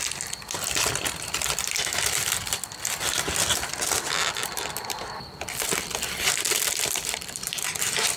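A dried flower crown and its small cardboard box being handled, the dry flowers and packaging crinkling and crackling in quick irregular bursts, with a brief pause about five seconds in.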